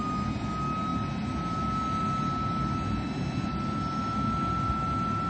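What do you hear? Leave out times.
Homemade turbojet engine starting: a few sharp clicks.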